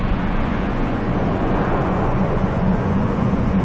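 Airbus A400M Atlas, a four-engine turboprop military transport, flying low and approaching, its propellers giving a steady drone.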